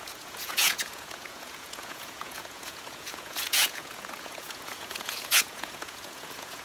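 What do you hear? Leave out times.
Abaca leaf sheaths being tuxied by hand.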